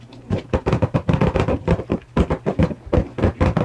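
BlendJet portable blender, a plastic jar with a plastic lid and base, being rolled back and forth under the hands on a granite countertop. It gives rapid, irregular clicks and knocks, several a second.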